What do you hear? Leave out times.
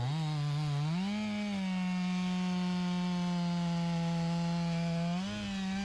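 Stihl 500i fuel-injected two-stroke chainsaw running wide open as it cuts through a big oak.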